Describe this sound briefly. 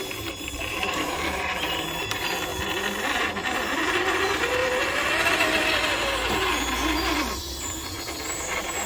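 Small electric winch motor whining steadily as the Traxxas Pro Scale winch reels in its line, dragging the TRX-4 crawler up over tree roots.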